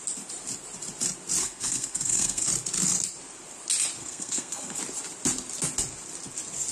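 Packing tape on a cardboard shipping box being slit with a pen and the flap pulled open: scraping and tape crackling, with a few sharp clicks.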